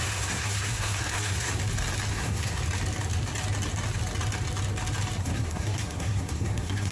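Wooden spatula scraping fried sweet corn kernels out of a frying pan onto a ceramic plate, with a few light clicks and scrapes over a steady low hum.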